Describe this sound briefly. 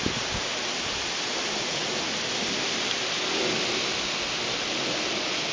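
Loud, strong wind rushing through the leaves and branches of birch and pine trees, swelling and easing in gusts, with low rumbling buffets of wind on the microphone during the stronger gusts.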